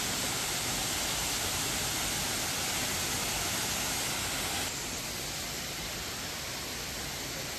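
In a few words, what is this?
waterfall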